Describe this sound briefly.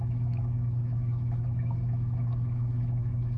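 Aquarium filter pump heard underwater inside the tank: a steady low hum with the noise of moving water over it.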